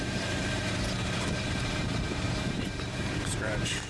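A motor running steadily with a low hum, with a few faint clicks over it.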